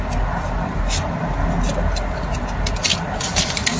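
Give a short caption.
Origami paper crinkling and creasing between the fingers as a paper crane is folded and shaped: a scatter of small, crisp paper clicks and rustles over a steady low background hum.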